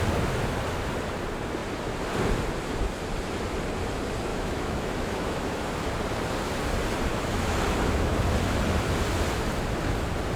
和平里, Chenggong Township - sound of the waves
In the wind Dibian, Sound of the waves, Very hot weather, Wind and waves are very strong
Zoom H6 MS+ Rode NT4